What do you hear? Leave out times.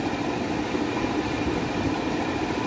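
Motorcycle engine of a motorodillo, a home-built rail trolley, running steadily as the trolley rolls along the rails, with a few isolated sharp clicks from the track.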